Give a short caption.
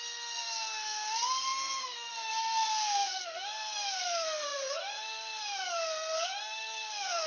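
Electric drill motor whining.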